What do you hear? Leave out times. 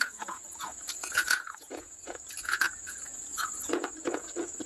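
Pieces of a fired clay cup (kulhad) being bitten and chewed close to the microphone: a run of sharp crackling crunches.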